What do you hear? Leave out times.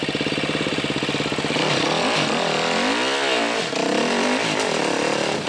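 Enduro dirt bike's engine, heard from the rider's helmet, revving up and down hard under load as it is ridden.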